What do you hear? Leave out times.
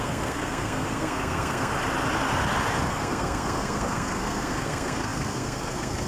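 A motor vehicle engine running steadily with a low hum, over road noise.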